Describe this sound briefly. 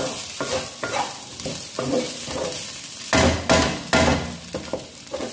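Wooden spatula stir-frying diced carrot and minced meat in a hot honeycomb-textured frying pan: scraping and pushing strokes over a steady sizzle.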